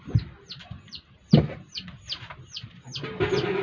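A bird chirping over and over: short, falling chirps, two or three a second. Two dull thumps, the second the loudest sound, come in the first half, and a brief held low tone sounds near the end.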